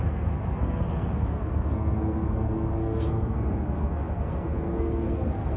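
Steady hum of distant city traffic heard from high up through an open window, with faint tones coming and going.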